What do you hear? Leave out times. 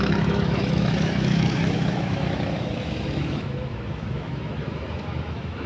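Diesel engines of a crawler excavator and a bulldozer running steadily as they work soil.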